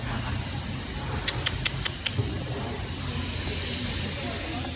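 Steady background hiss over a low hum, with a quick run of about five sharp, high ticks about one and a half seconds in.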